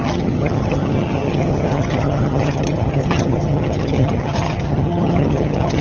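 Busy pedestrian street ambience: scattered voices of passers-by over a steady low rumble of wind on the microphone.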